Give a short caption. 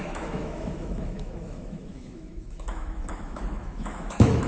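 Table tennis ball clicking.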